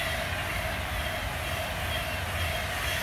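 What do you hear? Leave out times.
Electric express trains passing close at speed, three passes one after another with a rush of wheels on rail, each dying away before the next starts.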